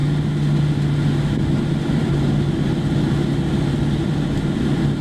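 Boeing 737-700's CFM56-7B turbofan engines at taxi power, heard inside the cabin: a steady drone with a constant low hum and a rumble underneath as the jet rolls over the concrete.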